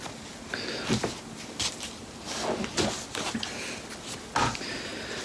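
Vinyl record sleeves being handled and shuffled, with faint rustles and taps and one sharp knock a little under four and a half seconds in.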